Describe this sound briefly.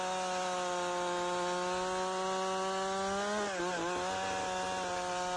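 Large two-stroke chainsaw at full throttle ripping a log lengthwise into planks along the grain.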